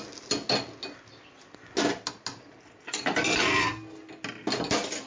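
Metal ladle clinking and scraping against the inside of a metal pressure cooker pot: a series of sharp knocks, a longer scrape a little past the middle, and a final knock near the end.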